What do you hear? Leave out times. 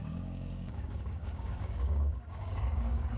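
Historic racing car engines idling and being revved.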